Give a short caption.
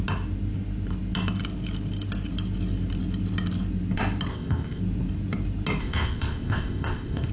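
Metal spoon clinking against a ceramic bowl and plate while spices are pushed in and stirred into olive oil.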